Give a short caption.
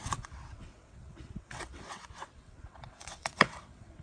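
Kitchen knife slicing a red pepper on a wooden cutting board: irregular sharp knocks of the blade meeting the board, with softer cutting sounds between them.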